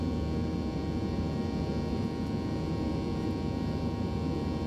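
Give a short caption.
Boeing 737-800's CFM56-7B turbofan engine and airflow heard inside the cabin during the climb after takeoff: a steady loud roar with several steady whining tones.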